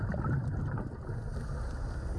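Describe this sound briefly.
Scuba divers breathing through their regulators underwater.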